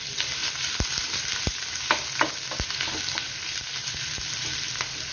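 Sliced onions and green chillies sizzling in hot coconut oil in a coated frying pan while a spatula stirs them, knocking against the pan about half a dozen times in the first three seconds.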